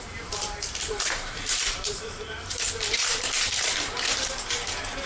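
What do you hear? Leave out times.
Foil trading-card pack wrappers being torn open and crinkled by hand, with cards riffled and handled between tears, in repeated short bursts of crinkling and rustling.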